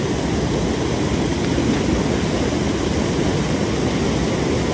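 Steady rushing of river water, with a low rumble underneath.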